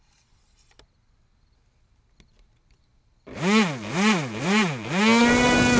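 Yellow Bee RC plane's motor and propeller, heard from the onboard camera. After a few faint clicks, the motor starts about three seconds in and its pitch swells and falls three times as the throttle is blipped. It then holds a steady high whine under a broad hiss of air.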